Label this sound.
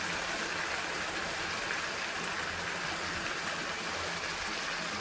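frying food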